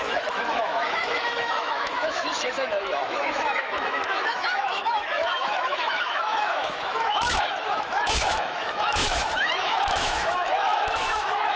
Sec., Zhongshan N. Rd., Zhongshan Dist. - Protest and confrontation
Police are working with protesting students confrontation, Sony ECM-MS907, Sony Hi-MD MZ-RH1